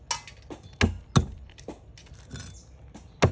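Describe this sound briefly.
Hard shells of live horn snails clicking and clinking against each other and the plastic basin as they crawl and tumble, in scattered sharp clicks, some louder than others.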